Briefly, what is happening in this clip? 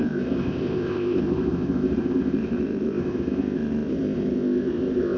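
KTM two-stroke dirt bike engine running under load while riding a trail. Its pitch rises and falls with the throttle.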